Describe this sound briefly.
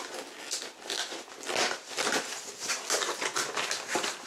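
Box and packaging being unpacked by hand: irregular crinkling and rustling with scattered sharp clicks and taps.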